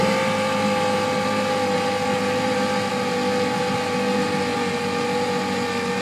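Outboard motor pushing an inflatable dinghy, running steadily at cruising speed, its pitch sinking slightly over the seconds, over a hiss of wind and water.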